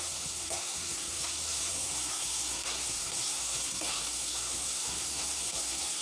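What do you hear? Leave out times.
Chopped onions and ginger-garlic paste sizzling as they sauté in hot oil in a kadhai, with a steady frying hiss. A steel spatula scrapes and taps against the pan at irregular moments as the onions are stirred.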